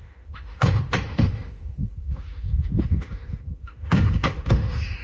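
Football thudding against a brick wall and slapping into goalkeeper gloves on the rebound: two clusters of sharp thuds, about half a second in and again about three and a half seconds in.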